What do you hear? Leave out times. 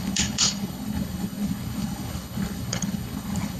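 Light plastic clicks and taps from handling a plastic action figure and its parts.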